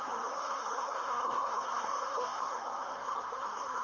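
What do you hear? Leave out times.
Underwater ambient noise recorded at shallow depth.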